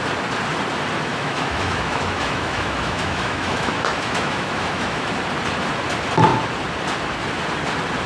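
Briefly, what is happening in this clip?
Steady rain on a metal shop roof.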